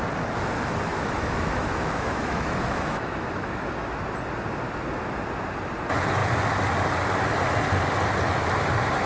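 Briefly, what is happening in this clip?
Water rushing steadily over a small stone weir at the spring source of the Genal river.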